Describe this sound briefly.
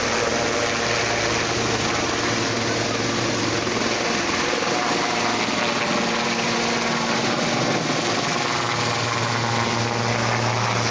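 Helicopter taking off and flying overhead.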